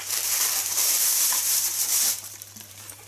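Plastic packaging rustling and crinkling as it is handled, dying down a little under two and a half seconds in.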